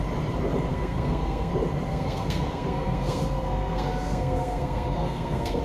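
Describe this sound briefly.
SMRT C151B metro train heard from inside the car. The traction motors whine in several tones together, rising in pitch as the train picks up speed, holding.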